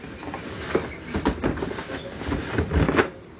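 Hands rummaging in a cardboard box: plastic wrapping rustling and irregular knocks and scrapes against cardboard as a plastic bottle is pulled out, busier and louder in the second half.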